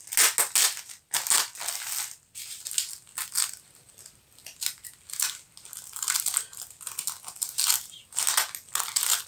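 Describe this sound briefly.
Plastic bubble wrap crinkling and rustling in quick crackly spells as hands fold it around a paper package.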